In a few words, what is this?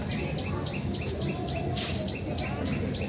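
animal chirping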